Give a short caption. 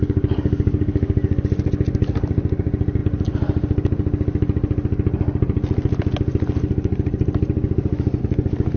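A small engine running steadily at constant speed.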